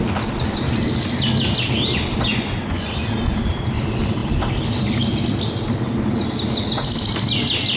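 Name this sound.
nuthatch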